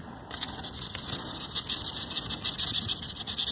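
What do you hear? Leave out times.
Small paintbrush loaded with tempera paint being scrubbed back and forth across a paper plate.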